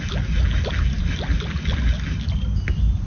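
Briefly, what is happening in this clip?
Water splashing and trickling over a low rumble.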